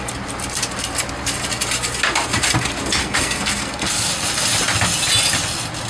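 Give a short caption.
A freshly landed fish thrashing in a landing net on a fiberglass boat deck.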